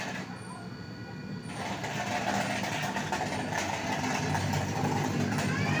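Low steady background hum, with a cat meowing near the end.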